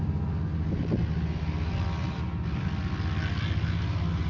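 Segale Suzuki racing motorcycle's engine idling steadily, with an even, rapid firing pulse.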